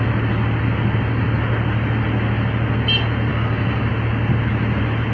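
Mobile crane's engine running steadily with a low hum, and a short high beep about two and a half seconds in.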